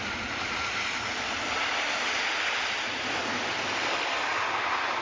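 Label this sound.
jet engine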